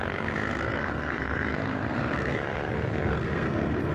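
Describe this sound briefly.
Off-road vehicle engines running under load.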